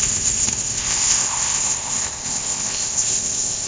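Semolina dosa batter sizzling steadily on a hot oiled tawa as it cooks.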